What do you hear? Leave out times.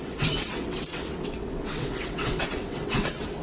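Eating sounds.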